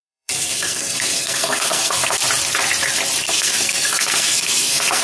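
Spring rolls (nem rán) deep-frying in very hot oil in a pan: a dense sizzle with frequent sharp crackles and pops. It starts suddenly about half a second in, after a moment of silence.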